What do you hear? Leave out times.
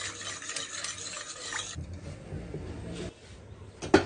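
Metal spoon stirring and scraping cake batter in a stainless steel bowl, with frequent clinks against the bowl's side.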